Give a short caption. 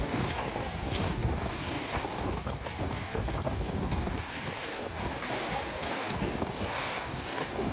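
River water rushing and lapping against a boat drifting down the current, with gusts of wind buffeting the microphone.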